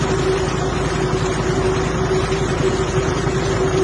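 Armored truck's engine running at idle, a steady hum with a low rumble.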